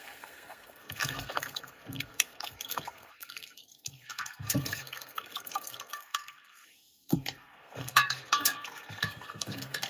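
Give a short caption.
Water splashing and sloshing in a metal basin as raw chicken is washed by hand.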